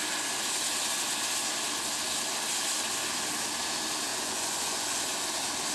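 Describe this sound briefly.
Eurocopter EC135 helicopter running on the ground with its rotor turning: a steady rotor and twin-turbine noise with a high, even whine, holding level without rising or falling.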